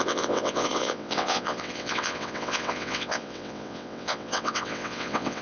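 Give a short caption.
Food-prep handling noises at a kitchen counter: light scrapes and a few sharp clicks and taps as hands work over a metal mixing bowl and a cutting board.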